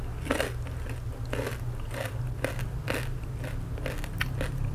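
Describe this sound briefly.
Close-miked biting and chewing of pork cracklings, with many irregular sharp crunches, over a steady low hum.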